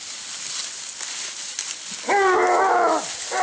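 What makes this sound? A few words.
hound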